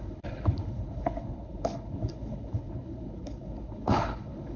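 Metal pylon tube and its clamp adapter being handled and fitted onto a prosthetic foot's adapter: a few light clicks, then one sharper knock about four seconds in.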